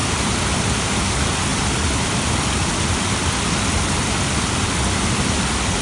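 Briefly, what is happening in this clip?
Small waterfall pouring over a low rock ledge into a foaming pool: a steady, unbroken rush of splashing water.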